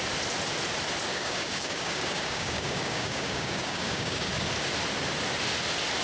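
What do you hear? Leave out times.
Heavy thunderstorm rain pouring down steadily, a dense even hiss of a summer cloudburst.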